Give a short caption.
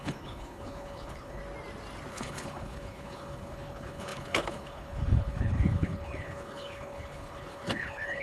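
Worx Landroid M700 robot lawn mower running while stuck, its rear drive wheels turning in soil they have dug into, one forward and one backward.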